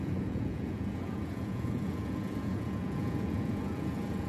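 Open-sided tourist road tram running steadily, heard from a passenger seat: a constant low engine and road rumble with a faint steady whine above it.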